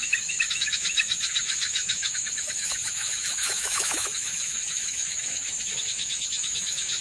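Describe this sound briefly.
Night insects and crickets chirring steadily in a high, continuous drone, with pulsed chirping underneath.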